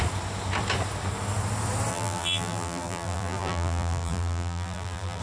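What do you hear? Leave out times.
Cat 953D track loader's diesel engine running and working under load, its pitch rising and falling as the machine moves and lifts its bucket to load fill into a dump truck.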